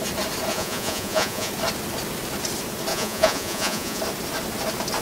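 Felt-tip marker writing on paper: a run of short, irregular pen strokes, with a sharper tap about three and a half seconds in.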